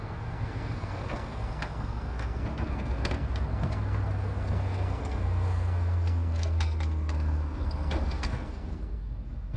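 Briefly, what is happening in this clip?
Heavy diesel engines of John Deere track excavators running under load while digging concrete debris, the engine note rising and falling as the machines work, with occasional clanks.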